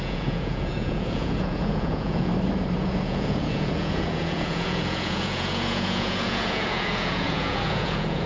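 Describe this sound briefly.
Vintage trucks driving past one after another, their engines running and pulling away.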